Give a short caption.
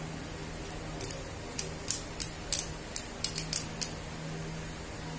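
About a dozen sharp, light metallic clicks and clinks, some in quick pairs and threes, as small steel parts of a National 12V cordless drill's quick-release bit chuck are handled and fitted together.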